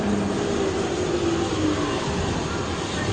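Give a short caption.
Streetcar running, heard from inside the car: a steady rumble of motors and wheels on the rails.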